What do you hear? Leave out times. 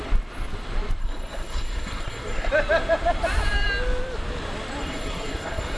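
Town street ambience: a steady low rumble of traffic.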